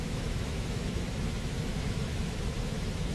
Kiekebuscher Spreewehr, Cottbus - river Spree, weir drone
river Spree, weir noise, deep drone, heard from a distance
(Sony PCM D50, Primo EM172)
Brandenburg, Deutschland